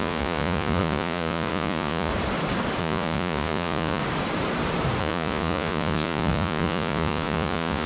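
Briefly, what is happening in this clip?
Steady rush of a river, with a scattering of sharp crackles and pops from firewood burning in a metal fire bowl.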